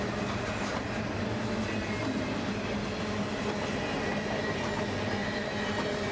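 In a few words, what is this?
freight train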